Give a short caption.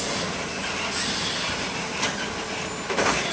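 Automizer automated side-loader garbage truck working the curb: engine and arm running, with several sharp bangs as carts are handled and dumped.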